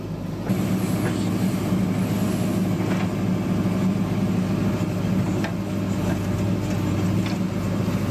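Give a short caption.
JCB backhoe loader's diesel engine running steadily as the backhoe digs a roadside trench, with scattered knocks from the working arm and bucket.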